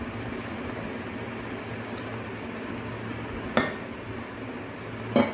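Milk pouring from a plastic jug into a mixer-grinder jar of mango pieces and jaggery. A knock comes a little under four seconds in as the jug is set down on the counter, and a sharper, louder knock follows about a second and a half later.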